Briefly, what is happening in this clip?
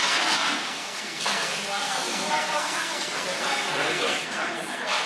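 People talking in a restaurant, the words not clear.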